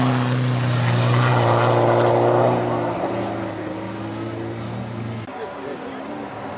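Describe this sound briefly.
Rally car engine at full throttle on a gravel-and-snow special stage.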